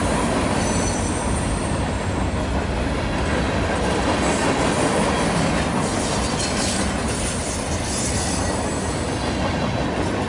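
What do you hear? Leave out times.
Freight train cars rolling past on a curve: a steady rumble of steel wheels on rail, with high-pitched wheel squeal coming and going.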